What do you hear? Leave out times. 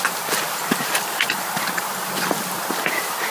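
Footsteps of a hiker walking a rocky trail strewn with dry leaves.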